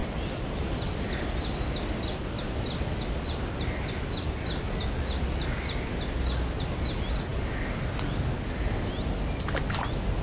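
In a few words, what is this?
songbird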